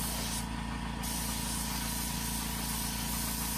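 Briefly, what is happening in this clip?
Paint spray gun hissing as it sprays.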